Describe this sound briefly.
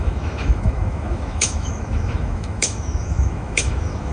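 Pruning shears snipping through succulent stems.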